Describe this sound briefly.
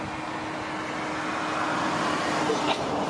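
Excavator and truck diesel engines working under load, the drone swelling and easing several times as the excavator pushes the truck stuck in the mud.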